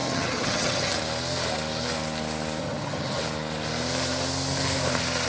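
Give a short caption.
Two-stroke brush cutter engine running steadily, its pitch wavering slightly up and down.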